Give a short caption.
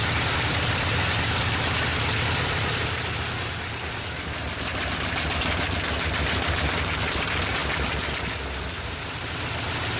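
Bristol Hercules fourteen-cylinder, double-row sleeve-valve radial engine running steadily with its propeller turning.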